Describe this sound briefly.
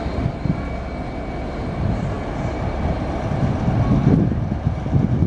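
A pair of EWS Class 66 diesel-electric locomotives passing close at low speed, their two-stroke V12 engines running under a steady rumble.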